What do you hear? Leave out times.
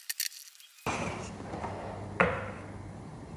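Quick small metallic clicks from pliers gripping a brad nail in the wooden jig, levered against a hammer head to pull it out, with a brief rising squeak as the nail starts to come out.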